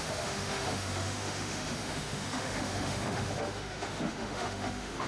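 A lorry carrying a tracked mini excavator on its bed, driving along a road: a steady engine hum and road noise with many small clatters and rattles from the bed and the chained-down machine.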